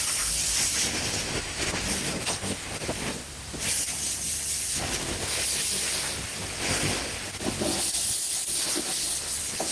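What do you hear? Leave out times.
Pressure washer lance blasting water onto stone paving slabs: a loud steady hiss that swells and eases as the jet moves, over the low steady hum of the pressure washer's machine.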